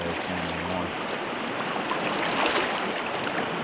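Steady rush of a rocky trout stream, the water running over rocks and riffles.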